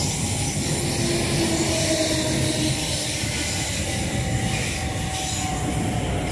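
Red South Western Railway suburban electric multiple unit running past along the platform: a steady rumble of wheels on rail with a faint shifting motor whine.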